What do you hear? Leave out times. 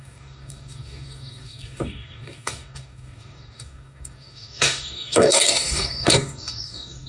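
A plastic bag crinkling as marinated deer meat is taken out of it.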